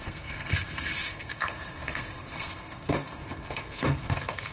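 Light clicks, taps and crinkles of small cards and packaging being handled, with a sharper tap about four seconds in.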